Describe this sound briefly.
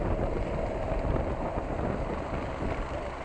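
Helicopter flying low overhead, a steady rotor and engine noise.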